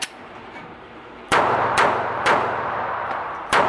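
Taurus PT738 TCP .380 ACP pistol firing four shots: three about half a second apart, then a fourth a little over a second later. Each shot is sharp and echoes in an indoor range.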